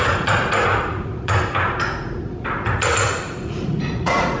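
A metal utensil clinking and scraping against a container as tuna is scooped out for a cat: a string of about eight short, sharp clinks, each ringing briefly.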